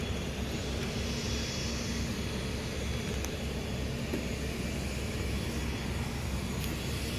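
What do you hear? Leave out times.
Steady low rumble heard from inside an airport apron bus.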